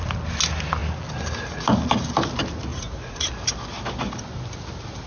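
A knife and metal tongs clicking and tapping against a wooden cutting board as smoked pork ribs are handled for slicing: a few sharp clicks in the first half, then fainter ticks.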